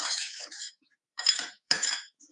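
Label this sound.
spoon stirring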